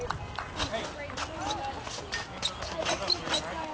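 Indistinct voices of players and spectators talking and calling out around a youth baseball field, with scattered sharp clicks and taps.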